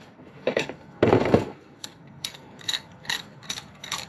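Steel C-clamps knocking against steel plate as they are set in place, then a run of short, even clicks, about three a second, as a clamp is screwed tight.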